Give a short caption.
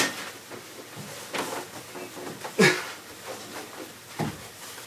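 Light knocks and bumps of a tall wooden bookcase being handled and shifted into place by hand.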